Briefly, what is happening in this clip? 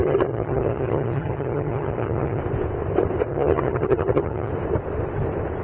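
Light single-engine piston plane's engine and propeller running steadily, heard from inside the cabin as it rolls along a grass runway after landing.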